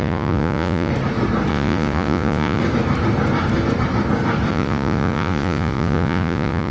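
Mall ride-on train running along the concourse floor: a steady rumble with faint scattered rattles.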